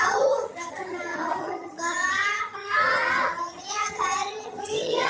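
A young girl singing a poem aloud from her Hindi school textbook, in a high child's voice, in short phrases with brief pauses between them.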